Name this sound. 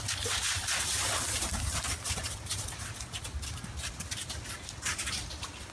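dog paws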